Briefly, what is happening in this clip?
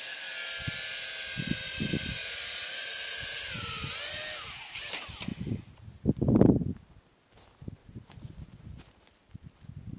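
Toy quadcopter's small electric motors and propellers whining steadily.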